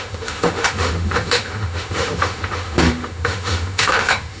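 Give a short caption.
Irregular clicks and knocks of a Roomba robot vacuum's plastic chassis and parts being handled, with a steady low hum underneath.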